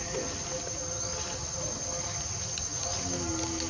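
Insects droning steadily at a high pitch, with two faint clicks and a short, faint low call near the end.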